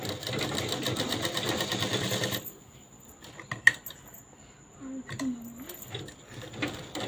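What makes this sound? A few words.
sewing machine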